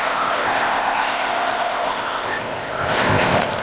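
Steady ballpark crowd murmur, then a single sharp crack of a bat hitting a pitched baseball near the end.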